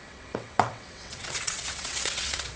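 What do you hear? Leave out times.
Two sharp knocks.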